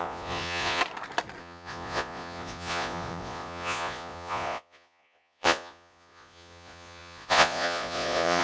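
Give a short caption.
Skateboard wheels rolling on asphalt, broken up by several sharp pops and clacks of the board being snapped and landed, in a series of short takes that cut off abruptly between them.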